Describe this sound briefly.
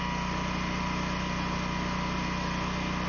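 An engine running steadily at a constant speed, with a low hum and a high whine over it.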